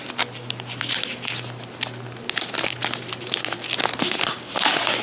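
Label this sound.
plastic film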